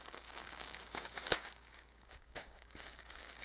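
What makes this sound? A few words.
plastic bag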